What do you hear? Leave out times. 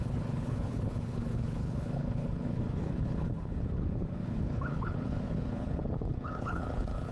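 Motorcycle and car traffic, engines running close by as a bicycle moves among them, a steady low sound throughout.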